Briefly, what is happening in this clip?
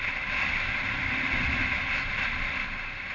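Motorcycle on the move, heard from a camera mounted on the bike.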